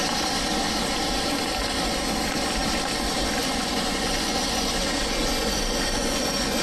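Liquid-fuel backpacking stove burning with a steady hiss under a pot of water at a rolling boil.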